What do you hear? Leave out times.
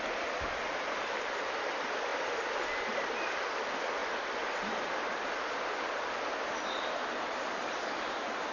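Shallow river flowing over a stony bed, a steady, even rush of water. Faint, scattered bird chirps sound above it.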